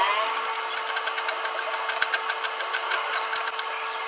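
Kitchen knife shredding cabbage on a wooden cutting board: a run of quick, crisp cuts and taps of the blade on the board, over a faint steady hum.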